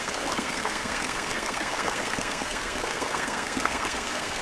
Lukniai, Lithuania, at beavers dam